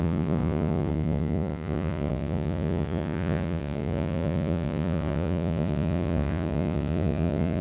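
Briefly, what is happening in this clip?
Honda Gold Wing's flat-six engine running at road speed under steady rushing wind noise.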